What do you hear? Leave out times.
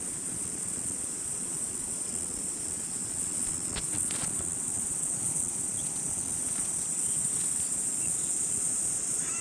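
Kitten meowing.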